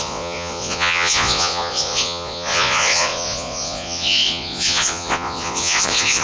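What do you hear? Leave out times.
Shallow muddy water splashing and sloshing as hands grope and grab for fish under the surface.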